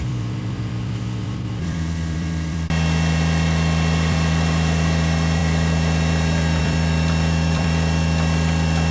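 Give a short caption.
Compact tractor engine running steadily.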